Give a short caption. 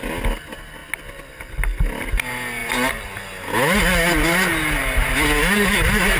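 Suzuki RM125 two-stroke single-cylinder motocross engine.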